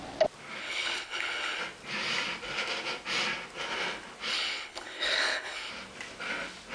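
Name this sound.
clock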